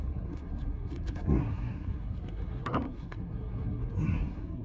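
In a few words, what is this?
ambient rumble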